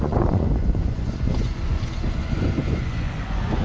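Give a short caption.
New Holland T7.315 tractor's six-cylinder diesel engine running steadily under load while pulling a Lemken seven-furrow plough through the soil.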